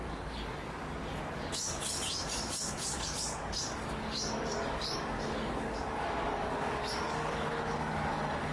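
House martins chirping at the nest: a quick run of about a dozen sharp, high chirps starting some one and a half seconds in, then a few scattered single chirps, over steady background noise.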